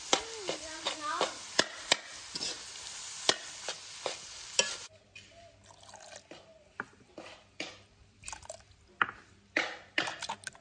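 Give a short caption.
A metal spatula scrapes and taps around a steel wok of frying shrimp fried rice over a steady sizzle.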